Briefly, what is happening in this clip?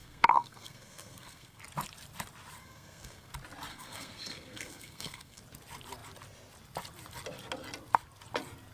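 Kitchen knife slicing cooked beef on a wooden chopping board: scattered taps and knocks of the blade against the board.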